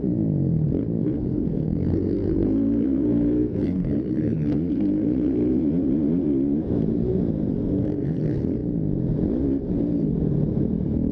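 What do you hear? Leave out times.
Motocross bike engines revving and easing off continuously, their pitch rising and falling with throttle and gear changes as the bikes race around the track.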